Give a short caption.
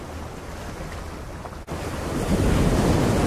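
Ocean surf breaking and washing up the sand, with wind buffeting the microphone.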